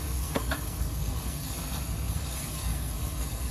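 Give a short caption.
Metal ladle scraping and knocking against a steel wok while noodles and vegetables are stir-fried over a gas burner, with a light sizzle above a steady low rumble.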